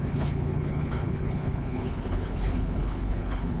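A city bus running along the street, heard from inside the passenger cabin: a steady engine and road rumble, with a low hum through the first half that gives way to a deeper rumble.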